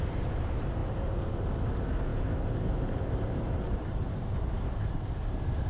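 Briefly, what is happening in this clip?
Yamaha NMAX 155 scooter's single-cylinder engine running under way, its pitch rising and falling several times with the throttle, over a steady rush of wind and road noise.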